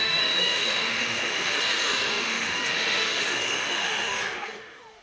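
Cordless stick vacuum cleaner running with a steady high whine. It is switched off about four and a half seconds in, and its motor winds down in a falling whine.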